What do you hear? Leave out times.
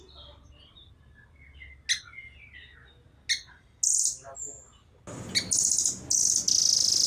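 Blue nuthatch calling.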